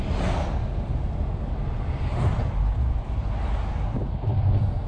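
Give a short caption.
MAN TGX 470 lorry's diesel engine running, heard from inside the cab while driving.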